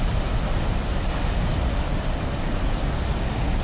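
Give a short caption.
Aharbal waterfall: a large volume of river water plunging into a churning pool, a steady, even rush with a heavy low rumble.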